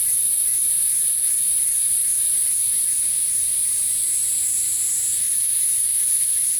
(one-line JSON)
{"title": "桃米里, Nantou County, Taiwan - Cicada and Bird sounds", "date": "2016-06-07 13:08:00", "description": "Cicada sounds, Bird sounds, Faced with bamboo\nZoom H2n MS+XY", "latitude": "23.96", "longitude": "120.92", "altitude": "615", "timezone": "Asia/Taipei"}